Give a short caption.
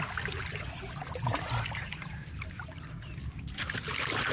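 Shallow river water sloshing and trickling as hands grope inside a bamboo polo fish trap pressed to the riverbed.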